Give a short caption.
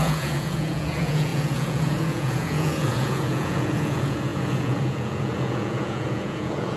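Small-block dirt modified race car engines running hard as a field laps the track.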